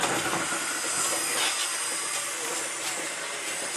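Santa Fe 3751, a 4-8-4 steam locomotive, moving slowly with a steady hiss of steam and a few sharp knocks from the running gear and rails.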